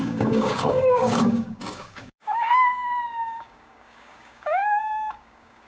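A rough, noisy rhinoceros sound that cuts off abruptly about two seconds in, then a domestic cat meowing twice: a clear call about a second long, then a shorter one a second later, each rising at the start and falling slightly.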